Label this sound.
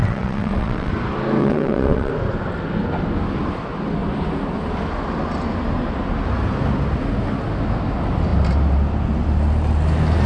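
traffic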